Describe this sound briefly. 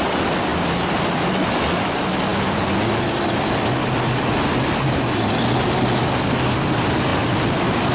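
Fast river rapids rushing loudly and steadily, with a bus engine running faintly underneath as the bus fords the river.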